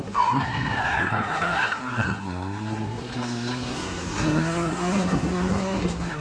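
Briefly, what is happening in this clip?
ZAZ Tavria hatchback with a 1.6 engine, on slick tyres, driven hard through an autoslalom: the engine revs climb and drop again and again as it accelerates and brakes between the cones, with tyres squealing in several of the turns.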